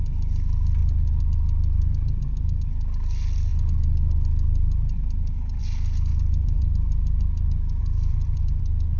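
Fishing boat's engine idling steadily: a low hum with a fast, even ticking over it, and two brief hisses about three and a half and five and a half seconds in.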